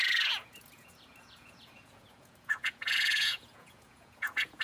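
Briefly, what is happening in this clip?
Quail calling repeatedly: short calls, some single and some in quick runs of two or three.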